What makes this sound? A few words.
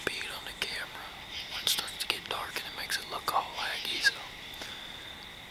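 whispering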